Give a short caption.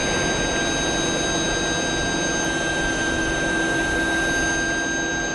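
AH-64 Apache attack helicopter flying past with a steady rotor and turbine noise.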